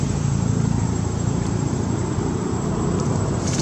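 Steady low mechanical hum, like a running engine, with a thin high whine held over it and a few faint clicks near the end.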